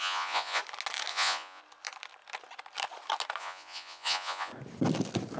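Cardboard box being opened: packing tape slit and torn, with scratching and crinkling, then the cardboard flaps pulled open and rustling. There is one sharp snap a little past the middle.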